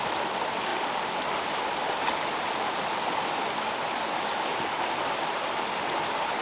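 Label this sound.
stream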